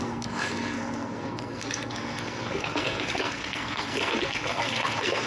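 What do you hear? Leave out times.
Canal water splashing and lapping over a low steady hum.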